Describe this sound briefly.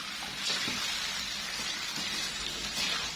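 Pieces of smoked stingray (ikan pe) frying in a wok with a steady sizzle, stirred with a spatula that gives scattered light scrapes and taps against the pan.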